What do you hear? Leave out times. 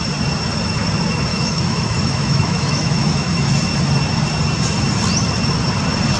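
Steady outdoor background noise: a low, even rumble with a continuous high-pitched whine over it.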